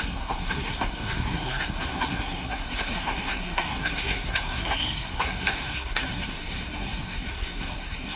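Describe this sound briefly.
Empty goods wagons and the brake van of a departing freight train rolling over the rails, wheels clacking over the joints. The sound fades slowly as the train pulls away.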